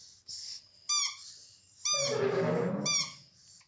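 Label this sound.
squeaky toy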